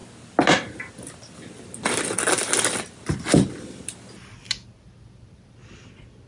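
Thin plastic wrapping around washi-tape rolls crinkling and rustling as it is handled, with a few sharp clicks and a longer rustle about one and a half seconds in.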